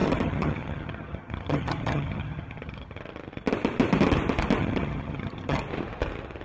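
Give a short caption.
Fireworks display.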